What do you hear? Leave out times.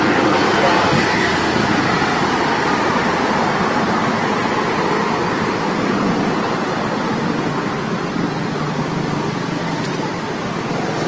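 Steady background noise, an even hiss with no distinct calls or knocks, easing slightly in level.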